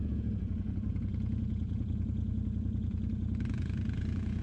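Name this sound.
ATV engine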